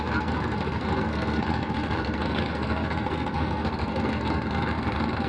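Two old Chevrolet drag-racing trucks' engines idling together at the start line, a steady, even running sound with no revving.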